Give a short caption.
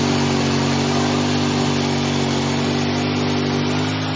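Gasoline engine of a Range Road 5032 portable bandsaw mill running steadily under load as the band blade saws a pear log.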